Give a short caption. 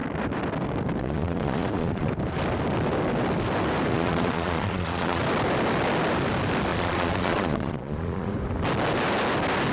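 Heavy wind buffeting the microphone of a camera held out of a moving car's window, mixed with engine and road noise.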